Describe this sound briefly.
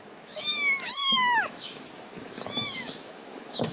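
Kittens mewing.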